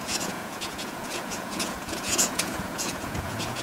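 Marker pen writing on a sheet of paper: faint, irregular scratching strokes.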